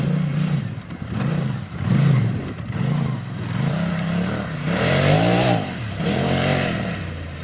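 Polaris side-by-side UTV engine revving up and dropping back again and again, about once a second, as the driver works the throttle over dirt mounds. The highest, loudest revs come a little past halfway.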